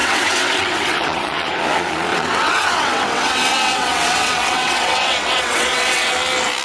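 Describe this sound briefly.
Several 500 cc kart cross buggies racing on a dirt track, their engines revving and overlapping, pitch rising and falling as each accelerates and lifts off.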